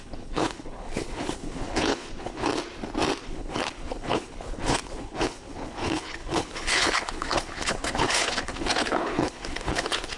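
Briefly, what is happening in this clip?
Close-miked biting and chewing of shaved ice.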